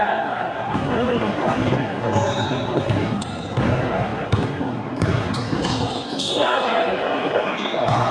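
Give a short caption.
Indoor basketball game: players' voices and calls echoing in a large gym hall, with the ball bouncing on the hardwood court.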